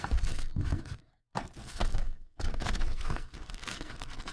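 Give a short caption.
A box of Panini Chronicles basketball cards being opened by hand: a dense run of cardboard and plastic-wrap tearing and crinkling as the box is torn open and its wrapped packs pulled out.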